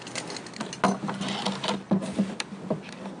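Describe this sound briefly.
Metal snap hook and buckle of a pole saw's shoulder strap clinking and rattling against the saw's shaft as the strap is unclipped and re-attached, in irregular sharp clicks.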